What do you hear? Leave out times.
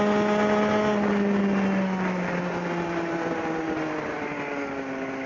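Kart racing engine at high revs, heard onboard.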